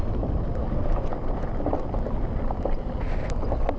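Wind buffeting the microphone of a moving electric bike, with its tyres rolling over a gravel road and no engine sound. A few sharp clicks break through, the clearest two near the end.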